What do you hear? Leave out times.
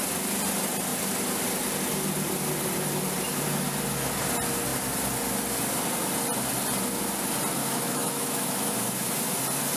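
Grain sorting machine running steadily, its vibrating sieve tray and cleaning blower fan making a continuous mechanical hum and hiss.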